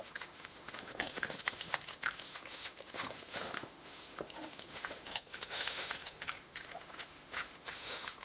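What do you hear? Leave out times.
A pug snuffling and sniffing right up against the microphone: irregular short, sharp noisy bursts and clicks.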